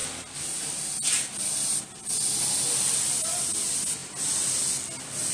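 Airbrush spraying paint with a steady hiss that stops briefly about five times between passes, over a faint low hum.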